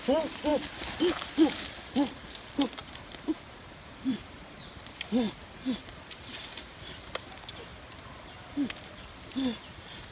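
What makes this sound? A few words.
insects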